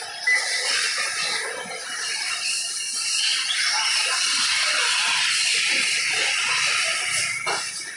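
Electric 1/8-scale RC buggies racing: a hissing wash of motor whine and tyre noise that rises and falls, with a sharp click about half a second in.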